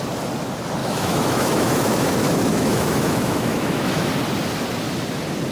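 A rushing noise, like surf or wind, that swells about half a second in and then slowly eases off.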